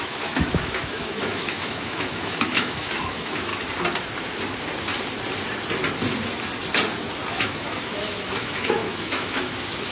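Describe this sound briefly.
Steady rain falling and pattering on surfaces, with scattered sharper drip-like taps.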